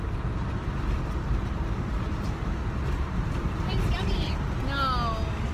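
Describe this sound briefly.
Steady road and engine rumble inside a moving car's cabin, with brief wordless vocal sounds from the people in it scattered through.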